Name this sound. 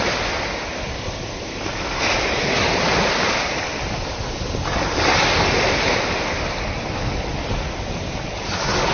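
ocean waves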